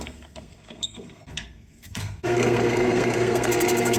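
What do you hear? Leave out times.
Wood lathe running while a bowl gouge cuts the inside of a green ambrosia maple bowl, a steady motor hum under the hiss and chatter of the cut.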